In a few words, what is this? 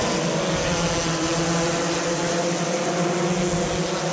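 race cars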